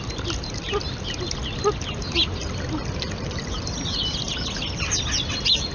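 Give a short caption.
Small birds chirping and whistling, with a few short, sharper calls standing out now and then, over a steady trickle of water spilling from a stone bird bath's upper basin into the lower one.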